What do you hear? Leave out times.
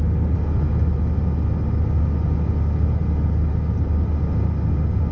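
Jet airliner engines heard from inside the cabin during the climb after takeoff: a steady rumble with a constant hum.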